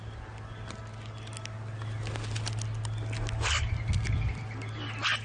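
Common grackles at a seed tray: two harsh, scratchy calls, one about three and a half seconds in and one a second and a half later, over light clicking of beaks picking through seed.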